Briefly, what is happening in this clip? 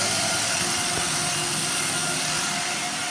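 Electric treadmill running: a steady motor whine and the hum of the moving belt, with toy cars riding on it.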